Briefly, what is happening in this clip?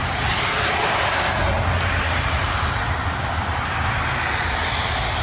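Passing road traffic.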